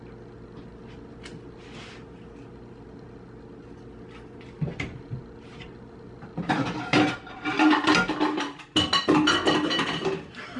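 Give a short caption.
Kitchenware clattering: pots, a plate and utensils knocked and handled in two busy spells of sharp clinks and clanks, over a steady low hum.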